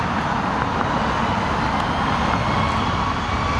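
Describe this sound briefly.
Twin jet engines of a Turkish Airlines Airbus A330 on the runway.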